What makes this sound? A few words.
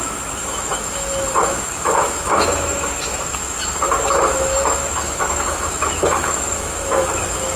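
nestling birds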